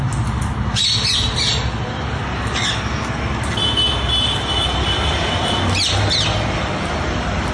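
Rose-ringed parakeets giving harsh, screeching squawks in short bursts: a cluster about a second in, one near three seconds, and the loudest about six seconds in, with a thinner held note in between. A steady low hum runs underneath.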